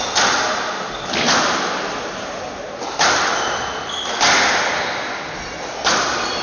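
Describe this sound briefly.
Squash rally.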